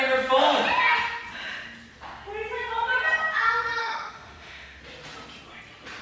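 High-pitched voices calling out in alarm in two stretches, then quieter near the end.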